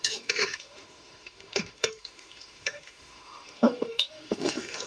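A metal spatula scraping and clinking against a large metal wok and a steel bowl as fried yam pieces are scooped out. The sound is a string of irregular sharp clinks and short scrapes.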